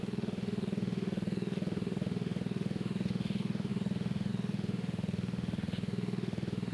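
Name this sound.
boat engine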